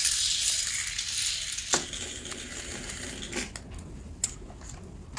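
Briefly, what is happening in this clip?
Remote-control toy's small electric motor and plastic gears running with a steady whirring hiss, broken by plastic clicks and rattles.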